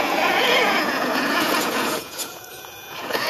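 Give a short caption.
Electric motors and geared drivetrains of 1/10 scale RC rock crawlers whining as they climb over rocks. The whine rises and falls in pitch with the throttle, and it cuts out and picks up again several times.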